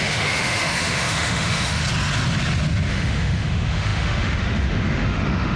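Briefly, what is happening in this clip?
Antonov An-178's two Progress D-436 turbofan engines at full takeoff power: a loud, steady jet roar as the transport lifts off and climbs away.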